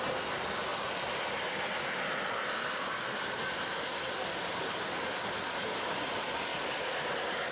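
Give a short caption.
O-gauge three-rail model trains running on a layout: a steady rolling, rushing noise of wheels on track and motors.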